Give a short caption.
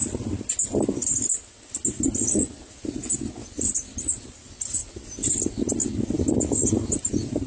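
House sparrow nestlings begging.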